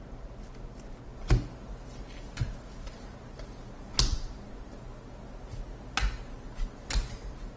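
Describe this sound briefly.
Bowman baseball cards being flipped through by hand, one card at a time moved to the back of the stack.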